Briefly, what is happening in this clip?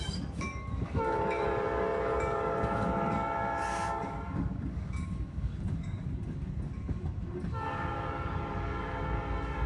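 Norfolk Southern freight led by an EMD GP38-2 and GP59 passing, with a steady low drone of diesel engines and rolling cars.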